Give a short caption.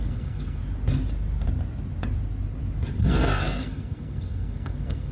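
A cross-stitch needle punches through stamped 14-count fabric with a sharp tick, and each stitch ends with the cotton thread drawn through in a short rasping swish.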